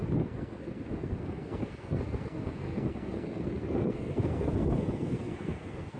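City street traffic: a car driving past close by over an uneven low rumble of traffic, with wind buffeting the microphone.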